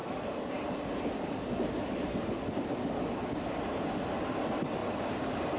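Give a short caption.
Passenger train running at speed, heard from inside a carriage at an open window.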